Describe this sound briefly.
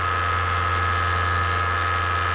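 Paramotor engine and propeller running steadily in flight, an even drone with a high steady whine.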